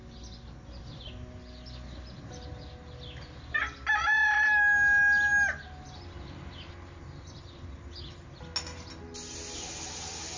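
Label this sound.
rooster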